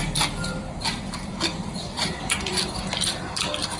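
Crunching of a very crispy shredded potato snack (kentang mustofa) being chewed, heard as an irregular run of sharp little crackles.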